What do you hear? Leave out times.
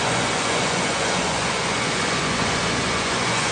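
Maize grits milling machine running steadily while grinding corn, a constant rushing mechanical noise with a faint steady high whine.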